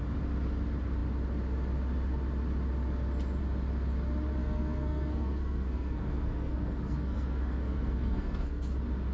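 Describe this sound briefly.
Hitachi excavator's diesel engine running steadily under load as the arm works, heard from inside the cab as a constant low drone. A faint higher whine comes and goes over it.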